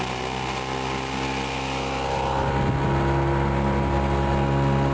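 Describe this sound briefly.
1971 Evinrude Mate 2 hp two-stroke outboard motor running under way.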